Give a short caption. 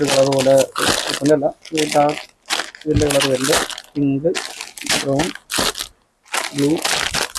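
Plastic wrapping on packed silk sarees crinkling and rustling as the sarees are handled and stacked, on and off between stretches of speech.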